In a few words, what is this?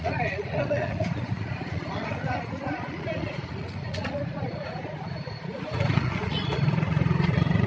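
street crowd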